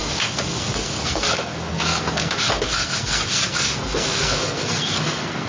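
Metal scraper and spatula scraping chopped fried food across a flat iron griddle, a steady gritty rasp with scattered clinks of metal on the plate.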